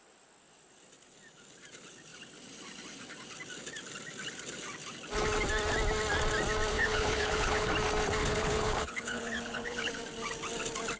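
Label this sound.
fly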